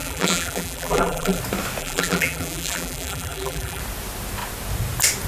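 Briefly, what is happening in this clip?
A child eating appe with her fingers: scattered sharp clicks and smacks from chewing and from handling the food on a plastic plate.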